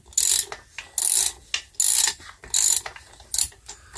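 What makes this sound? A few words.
lawnmower engine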